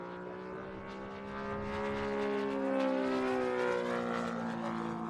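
Saito FG-90R3 three-cylinder four-stroke radial on a giant-scale RC Ki-43 Oscar, running steadily as the model flies past. Its pitch rises and then falls, and it is loudest about two and a half seconds in.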